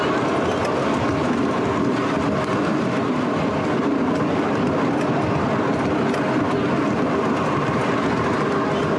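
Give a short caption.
Ride-on miniature railway train running along its track: a loud, steady rumble and rattle of the cars' wheels on the rails, with faint clicks.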